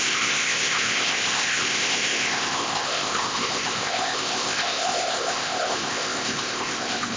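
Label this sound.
stream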